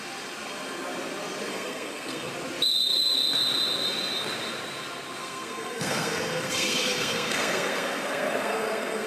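Referee's whistle blown once, a shrill steady tone of about a second and a half, in an echoing sports hall during a volleyball match. Before it, the hall's hubbub of players' voices. From about five and a half seconds in, a louder spell of shouts and court noise.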